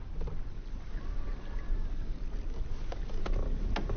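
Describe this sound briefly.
Steady low rumble of wind on the microphone and water against the hull of a bass boat in choppy water.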